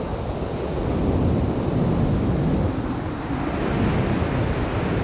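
Ocean surf breaking and washing up the sand, with steady wind noise on the microphone.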